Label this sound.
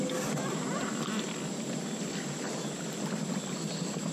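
fish handling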